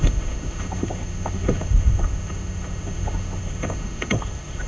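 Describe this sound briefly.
Water lapping against a bass boat's hull, a low uneven rumble.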